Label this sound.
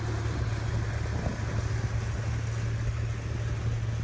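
miniature train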